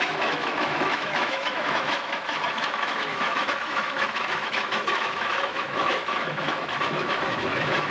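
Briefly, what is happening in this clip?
Dense, irregular clatter of a marching costumed procession: many feet tramping and a small wooden-wheeled cart rattling along the street, with a background of crowd noise.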